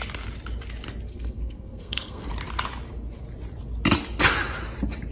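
Cats crunching dry kibble from a bowl: irregular crunches and small clicks, with the loudest burst of crunching a little after three and a half seconds in.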